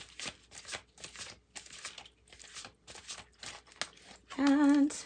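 A deck of oracle cards being shuffled by hand, the cards flicking and slapping together in quick, irregular clicks. Near the end comes a short hummed voice.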